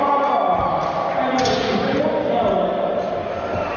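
Unintelligible voices echoing in a large hall, with thuds of scooter wheels hitting wooden ramps, one about one and a half seconds in and one at the end.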